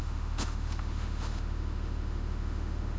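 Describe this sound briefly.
Ford 2715E 6.2-litre naturally aspirated six-cylinder diesel engine of a 50 kVA generator, running at a steady speed with an even pulse. It is the freshly fitted replacement engine on a test run.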